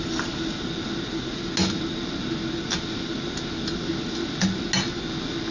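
A metal ladle clinking against a metal pot as soup is stirred: a few light clicks, the loudest about one and a half seconds in and two close together near the end, over a steady low hum.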